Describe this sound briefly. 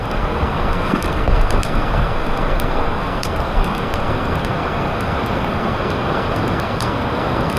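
Wood campfire of freshly lit split kindling and firewood crackling and popping as it catches, over a steady rush of flame.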